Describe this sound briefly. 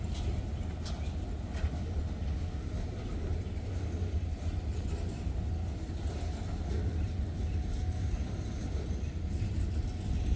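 Freight train cars (steel gondolas and a boxcar) rolling past at close range: a steady low rumble of steel wheels on the rails, with a few sharp clicks.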